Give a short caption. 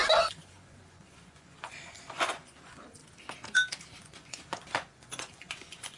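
Tableware clinking during a meal: scattered light clicks and knocks of chopsticks and bowls.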